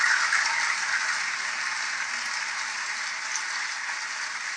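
Studio audience applauding, the clapping dying down over the first couple of seconds and then going on more softly.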